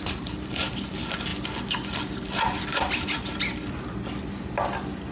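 Chef's knife cutting through a smoked, dirty-rice-stuffed Cornish hen on a wooden cutting board: a run of short crunching and scraping noises from the blade going through skin, bone and stuffing, loudest about two and a half seconds in and again about four and a half seconds in.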